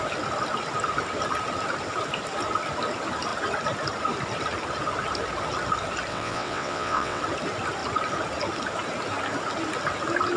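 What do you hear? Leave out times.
Shallow river running over rocks and riffles: a steady rush of water.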